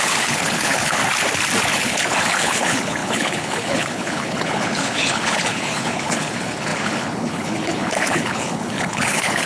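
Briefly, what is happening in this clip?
A child swimming across a pool, arms and kicking feet splashing the water.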